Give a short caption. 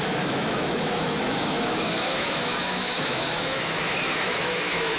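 A pack of dirt modified race cars' V8 engines running at racing speed around the track, a very loud, constant blare with no let-up.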